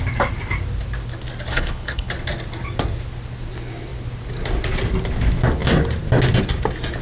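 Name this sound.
screwdriver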